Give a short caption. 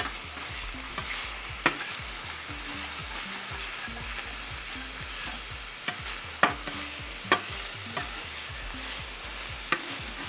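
Chicken strips sizzling in a stainless steel frying pan.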